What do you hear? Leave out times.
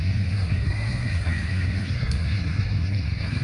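Union Pacific intermodal train's double-stack well cars rolling past, a steady rumble of wheels on the rails.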